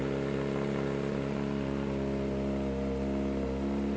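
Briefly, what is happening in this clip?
2014 Kawasaki Ninja ZX-6R 636's inline-four engine, fitted with a Two Brothers Silver Series exhaust, idling steadily right after start-up.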